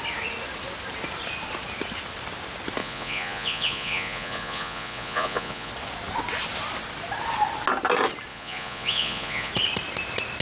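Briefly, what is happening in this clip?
Small birds chirp faintly in the background.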